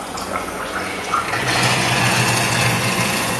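Water forced out through a straw by the air pressure of a deflating balloon, running into a glass of water with a steady splashing trickle that swells about one and a half seconds in and dies away near the end, over a low hum.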